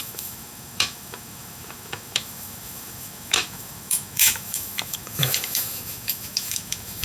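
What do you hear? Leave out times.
Scattered sharp metal clicks and clinks from a screwdriver, gripped with vise grips for extra leverage, working loose the steel screws of the accumulator end plate on a 42RE automatic transmission's aluminium valve body.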